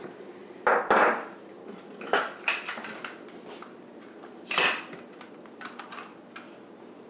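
Knocks, scrapes and clicks of a hand-held jerky gun being loaded and assembled: the plunger pushed into the aluminium tube and the plastic trigger handle with its plunger rod fitted on. The loudest clatters come about a second in, near two and a half seconds and near five seconds.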